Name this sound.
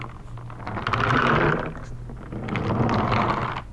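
bottle contents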